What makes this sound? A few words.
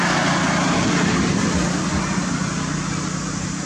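ambient noise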